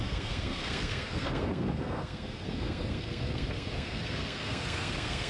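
Wind buffeting the microphone in a steady low rumble, over breaking surf and whitewater rushing around a kayak as it is paddled out through the shore break.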